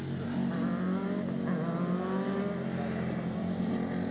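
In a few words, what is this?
motorcycle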